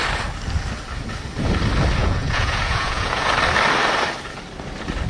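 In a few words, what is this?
skis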